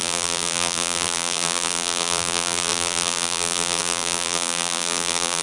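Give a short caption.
Steady rain falling, a played-back rain-and-thunder ambience.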